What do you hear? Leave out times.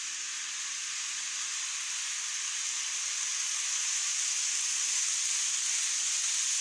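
Model train running on plastic viaduct track, its wheels and motor making a steady hiss that swells and fades as it moves around the layout.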